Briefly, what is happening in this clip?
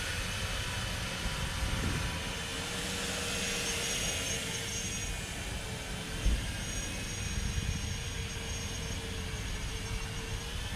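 FPV quadcopter on doubled-up eight-blade 3.5-inch ducted props (64 prop blades) hovering close by, making a strange, steady turbine-like whine with a resonance, its main tone wavering slightly as the throttle shifts.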